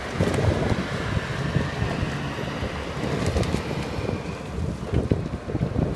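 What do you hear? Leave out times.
Wind buffeting the microphone, with a few light knocks and splashes from the oars of a double scull rowing past.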